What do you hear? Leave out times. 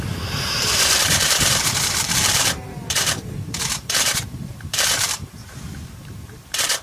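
Camera shutters firing in rapid bursts.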